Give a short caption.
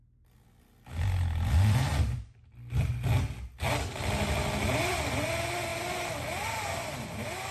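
Corded Craftsman drill driving a hole saw through wooden wall sheathing, run in several stretches with brief stops. The motor's pitch rises and falls as the saw bites and loads it down.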